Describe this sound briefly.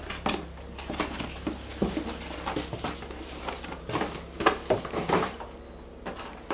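Cardboard packaging being handled: a box insert lifted out and flaps moved, giving irregular scrapes, taps and knocks, over a steady low hum.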